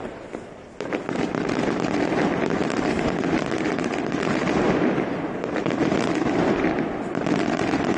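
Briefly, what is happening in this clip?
Daytime fireworks: a few separate bangs.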